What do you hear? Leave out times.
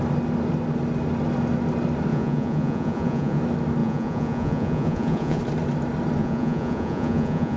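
Volvo B10BLE single-deck bus's diesel engine and ZF automatic gearbox heard from inside the saloon.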